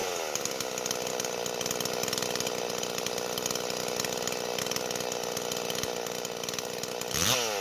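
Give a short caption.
Farmertec Holzfforma G444 two-stroke chainsaw idling and blipped briefly to high revs and back several times.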